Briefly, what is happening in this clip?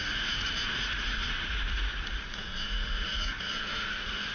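A motocross bike's engine runs ahead at varying revs, rising and falling. It is mixed with steady wind rush and the hiss of skis on snow, heard from the skier being towed behind it on a rope.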